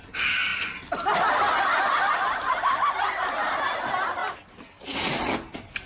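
A woman laughing hard for about three seconds. Near the end, a short slurp of noodles being sucked up.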